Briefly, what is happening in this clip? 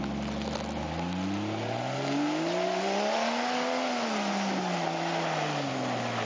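Jeep Cherokee's engine revving under load off-road.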